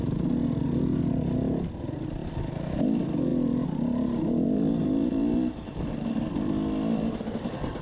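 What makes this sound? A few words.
dirt bike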